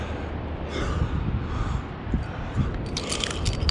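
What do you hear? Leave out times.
A climber breathing hard in short puffs while his hands and shoes scrape on granite.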